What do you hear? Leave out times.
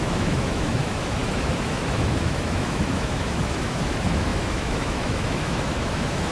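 Steady heavy rain.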